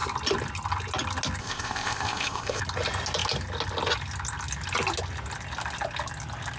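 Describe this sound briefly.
Fluid draining from a Kubota tractor in a thin stream into a plastic tub already holding fluid.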